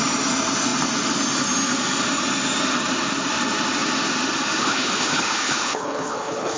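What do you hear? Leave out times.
Turbine engines of large radio-control model jets running with a high whine that slowly rises in pitch.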